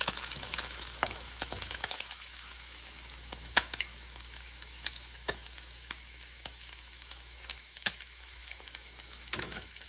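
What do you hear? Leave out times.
Small whole fish deep-frying in hot oil in an aluminium pan, the oil sizzling and crackling steadily, with a couple of knocks from a metal skimmer against the pan.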